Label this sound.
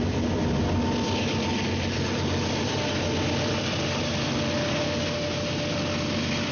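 freight train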